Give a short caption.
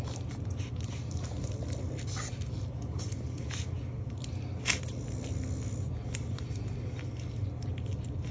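Week-old French bulldog puppies suckling: many small wet clicks and smacks.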